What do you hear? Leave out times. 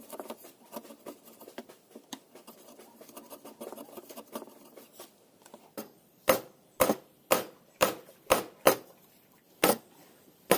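Steel hand chisel paring a hardwood joint with soft scraping and shaving sounds.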